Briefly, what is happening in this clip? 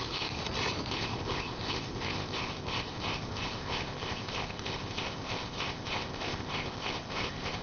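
Hand-drill friction fire: a wooden spindle spun back and forth between the palms, its tip grinding in the notched socket of a wooden fireboard, making a faint, rhythmic scratchy rubbing with each stroke.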